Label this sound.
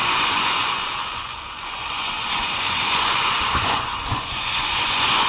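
ocean waves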